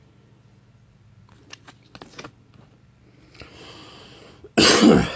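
A man coughs hard, a loud cough near the end followed by a shorter second one, after a drawn breath. A few faint clicks of handling come earlier.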